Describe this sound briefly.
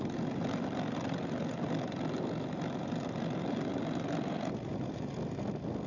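A tractor engine running steadily under load, working a DIFCO tractor-mounted sod peat cutter.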